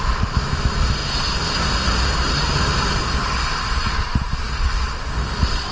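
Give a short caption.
Wind rushing over a ski-mounted or handheld camera's microphone at speed, a heavy low rumble, mixed with the hiss and scrape of skis carving on packed snow that swells and eases with the turns.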